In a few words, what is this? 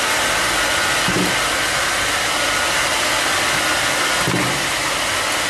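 blower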